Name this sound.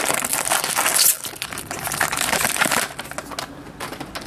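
foil wrapper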